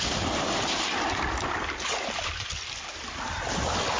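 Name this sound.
sea waves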